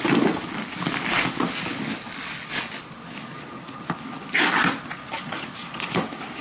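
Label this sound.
plastic wrap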